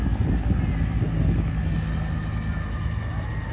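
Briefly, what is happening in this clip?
Military six-wheel cargo truck's engine running with a steady low rumble as it rolls past.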